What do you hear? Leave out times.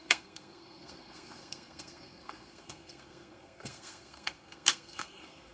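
Plastic housing of a MINISO A18 wireless speaker being handled and shifted on a workbench: a handful of sharp, separate clicks and knocks.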